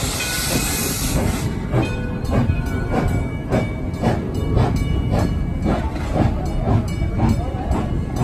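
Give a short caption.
Steam whistle of a 19th-century 4-4-0 steam locomotive blowing one long blast over loud steam hiss.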